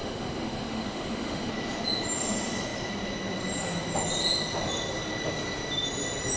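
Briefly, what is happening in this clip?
Bombardier Movia 346 metro train running into an underground station.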